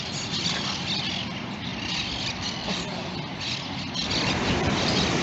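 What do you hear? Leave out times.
Birds chirping over open-air ambience.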